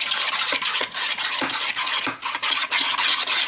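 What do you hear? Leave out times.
Plastic stir wand stirring thickening slime in a plastic bowl, with many small clicks and pops. The mixture has just been activated and is turning goopy.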